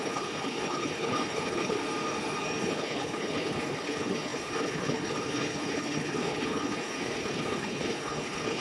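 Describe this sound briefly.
Steady rushing, whirring noise of a moving passenger train heard from inside a car, with a few steady high tones running through it.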